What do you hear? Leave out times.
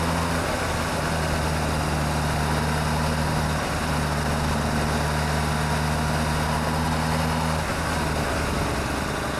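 Sport motorcycle engine running under way at riding speed, with wind rush.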